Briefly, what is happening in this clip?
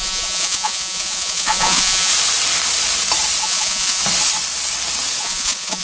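Dried anchovies and minced garlic sizzling in hot oil in a nonstick wok, stirred with a silicone spatula that scrapes and knocks against the pan.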